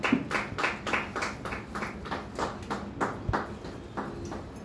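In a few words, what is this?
clapping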